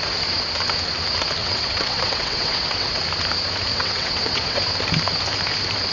In the bamboo forest, Raindrop sound, Cicadas cries, Many leaves on the ground
Zoom H2n MS+XY
Puli Township, 水上巷, 17 September